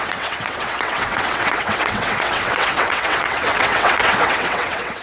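Audience applause, thinning into a few distinct claps about three a second, then fading out near the end.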